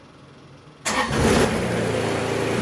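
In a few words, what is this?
tractor engine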